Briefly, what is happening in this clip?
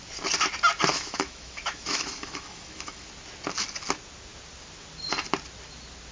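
Paper origami cranes rustling and crinkling in a paper bucket as they are disturbed, in short irregular bursts with gaps between.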